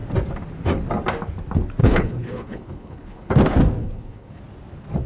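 Metal knocks and rattles from a thin brake hard line being slipped under a sheet-metal floor panel on a car frame: several sharp knocks, the loudest a clank with a short ring about two-thirds of the way through.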